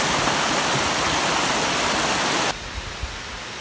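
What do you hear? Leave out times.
A stream rushing over rocks close by, a loud steady rush.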